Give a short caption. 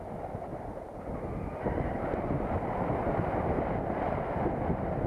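Wind noise from airflow over the camera microphone during paraglider flight.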